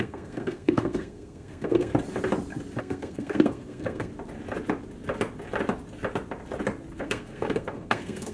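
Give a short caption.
A 2-liter bottle of Sprite being poured into a large beverage dispenser of lemonade.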